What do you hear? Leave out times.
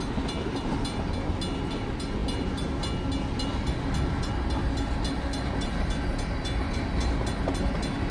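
Freight cars of a long Union Pacific manifest rolling past over the crossing, a steady rumble of wheels on the rails. Over it the crossing's Safetran mechanical bell rings in rapid, even strokes.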